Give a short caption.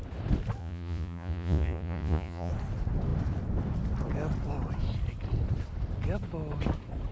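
Hoofbeats of a Thoroughbred horse on a leaf-strewn dirt trail with heavy wind buffeting on the microphone.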